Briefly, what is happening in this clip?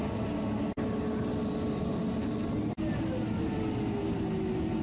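Steady hum of an airliner's jet engines heard inside the cabin while taxiing.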